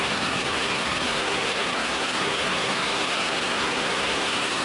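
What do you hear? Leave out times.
Heavy rain pouring steadily onto flooded street water, a loud, even hiss of drops on standing water.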